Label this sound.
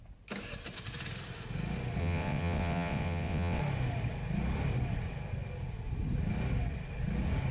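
scooter engine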